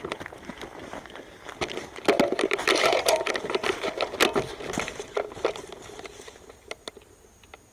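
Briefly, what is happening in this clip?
Footsteps crashing through brush and branches snapping, with several sharp knocks, as a hunter hurries through woodland.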